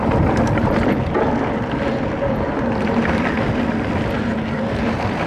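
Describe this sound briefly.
Mountain bike ridden down a dirt singletrack trail: steady rumble of tyres and rattle of the bike, with an even hum throughout and a few sharp knocks as it hits bumps.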